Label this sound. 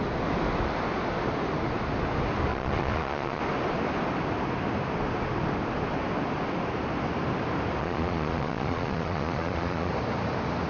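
rushing water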